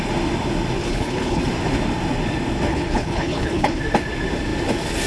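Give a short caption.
Commuter train running, heard from on board: a steady rumble of the carriage with the wheels clicking over rail joints and points.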